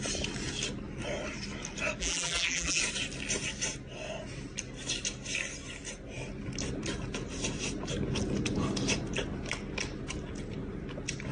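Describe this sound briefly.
Close-up mouth sounds of a person eating braised goat's head: irregular chewing, sucking and slurping as meat is stripped off the bones.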